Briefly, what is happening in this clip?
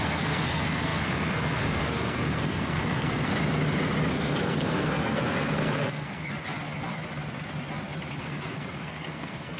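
Case IH tractor's diesel engine running steadily while driving a trailed grass cutter, a continuous hum of engine and machinery.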